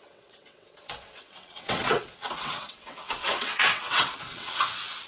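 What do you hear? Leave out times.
Cardboard shipping box of stretched canvases being handled: a few sharp knocks and taps as the canvases and box flaps are moved.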